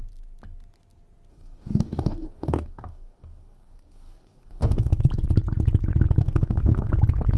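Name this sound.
bubbling water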